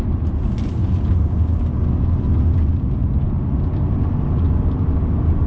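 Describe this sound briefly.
BMW 330d Touring's three-litre straight-six diesel engine and road noise heard inside the cabin while it is driven hard on a race track.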